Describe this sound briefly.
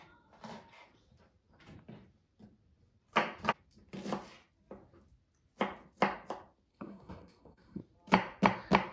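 Kitchen knife chopping onion on a wooden board.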